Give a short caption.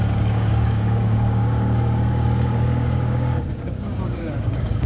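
Auto-rickshaw engine heard from inside the open passenger cab while it drives, a steady low drone that eases off and picks up again a few times as the rickshaw slows and speeds up in traffic.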